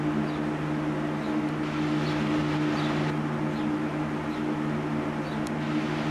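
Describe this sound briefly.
Steady machine hum, a constant low drone over even hiss, with faint short high chirps now and then.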